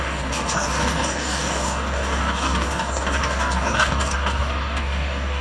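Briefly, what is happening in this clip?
Heavy diesel earthmoving machinery running steadily: a low engine drone under a whine that drifts slowly up and down in pitch.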